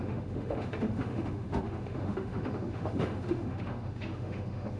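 Sheep and pigs moving about in a stock trailer: irregular light knocks and scuffles of hooves on the trailer's wooden floor, over a low steady hum.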